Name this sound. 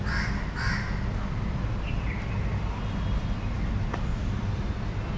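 crow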